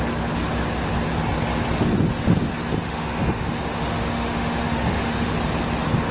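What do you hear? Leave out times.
Diesel railcar engine, of a KiHa 185 series express train, running steadily: a low drone with a steady hum.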